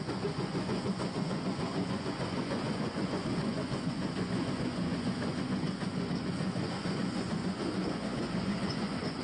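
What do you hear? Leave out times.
Steam locomotive C11 325, a Class C11 tank engine, working under steam with its train on the adjacent track: a steady, dense clatter of wheels on rail mixed with exhaust, heard from a car running alongside.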